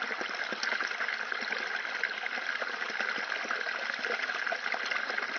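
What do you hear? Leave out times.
Water trickling and gurgling between rocks in a small creek.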